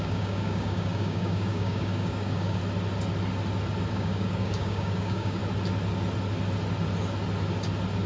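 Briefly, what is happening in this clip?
Steady low mechanical hum.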